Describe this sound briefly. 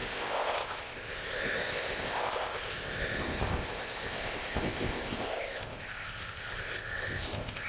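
RC car's motor whining from onboard, its pitch rising again and again as it speeds up, over a steady rattle and rumble of the small wheels and chassis running on rough, cracked paving.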